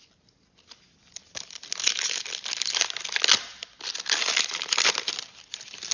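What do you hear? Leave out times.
A trading-card pack's wrapper being torn open.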